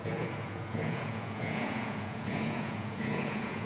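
The 454 big-block V8 of a 1964 Chevy C10 pickup running, heard from inside the cab. Its sound swells and eases in a steady rhythm, about every three-quarters of a second.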